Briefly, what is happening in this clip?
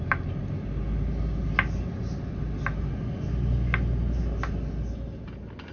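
Knife cutting papaya into cubes on a plastic cutting board.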